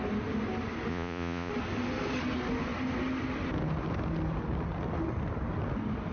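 Modified turbocharged cars driving through a road tunnel: steady, loud engine and tyre noise.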